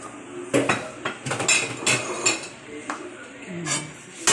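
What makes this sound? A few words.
cutlery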